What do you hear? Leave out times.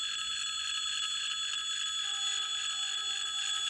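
Railway level-crossing warning bell ringing continuously and unchanging, the signal that the crossing is closed for an approaching train.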